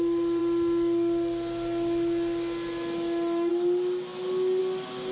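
Graco HVLP turbine sprayer running with a steady high whine, over the hiss of air and primer from the spray gun. About two-thirds of the way through, the hiss eases and the whine rises slightly in pitch.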